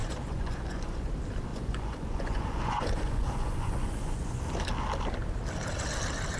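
Handling noise from a spinning rod and reel during a retrieve, with a few faint clicks and one sharp click about two and a half seconds in.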